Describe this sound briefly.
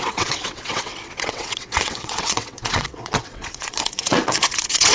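Foil wrappers of 2020 Topps Finest baseball card packs crinkling and tearing in irregular bursts as the packs are torn open.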